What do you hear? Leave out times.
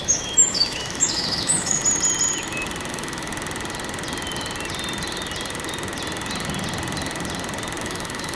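Forest ambience.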